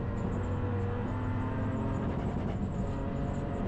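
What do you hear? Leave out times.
BMW E46 3 Series rally car's engine at stage pace on a gravel road, heard inside the cabin, its revs rising and falling through gear changes and braking.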